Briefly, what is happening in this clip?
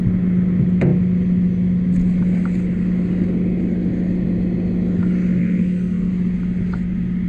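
An engine running steadily, a constant low drone with a humming tone.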